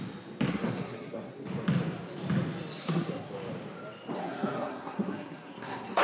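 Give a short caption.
Basketball bounced on a sports hall floor, with sneaker squeaks and echoing voices during a free-throw stoppage.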